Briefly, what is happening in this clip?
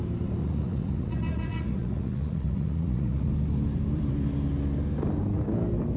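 Motorcycle engines, among them a Suzuki Hayabusa's inline-four, running through city traffic with a steady drone.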